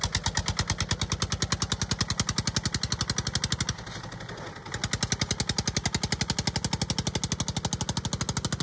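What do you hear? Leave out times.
Porsche A111 tractor's air-cooled diesel engine running with a fast, even firing beat as the tractor drives and powers a sickle-bar mower. Its level rises and falls several times.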